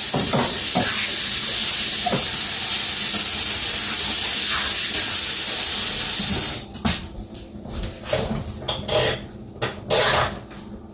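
Kitchen faucet running as hands are washed under it: a steady rushing hiss that comes on at once and shuts off suddenly about six seconds in, followed by a few light knocks.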